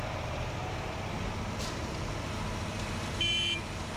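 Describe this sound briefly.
Diesel engine of a truck-mounted concrete boom pump running hard.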